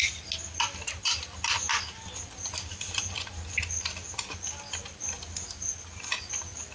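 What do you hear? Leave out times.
Small clicks and taps of fingers working a wire into the screw terminals of wall switches.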